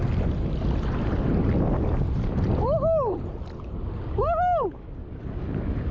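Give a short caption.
Sea water sloshing and splashing against a bodyboard and its nose-mounted action camera as the rider paddles, with wind on the microphone.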